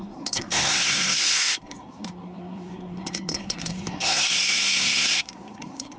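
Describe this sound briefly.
Scattered clicking of a hand ratchet.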